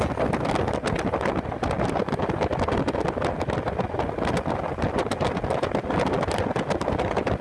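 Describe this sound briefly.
Strong wind buffeting the phone's microphone, a loud, steady rumbling rush broken by constant crackling gusts.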